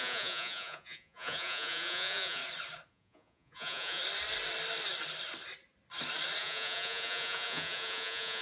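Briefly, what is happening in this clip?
Tamiya Bruiser RC truck's electric motor and three-speed gearbox whining under throttle.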